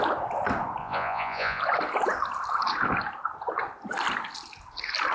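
Canoe paddles dipping and pulling through calm water, with irregular splashes, drips and gurgles, and a louder splash near the end.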